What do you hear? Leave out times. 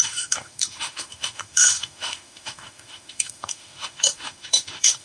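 Close-miked chewing of a mouthful of raw salad with sweetcorn and broccoli.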